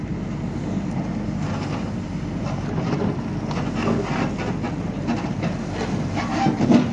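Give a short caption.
Hidromek backhoe loader's diesel engine running steadily under hydraulic load as the backhoe bucket works in stony soil. Rocks and gravel scrape and clatter against the steel bucket.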